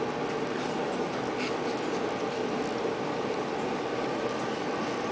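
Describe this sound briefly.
Congo African grey parrot making soft, irregular clicking noises with its beak close to the microphone, over a steady background hum.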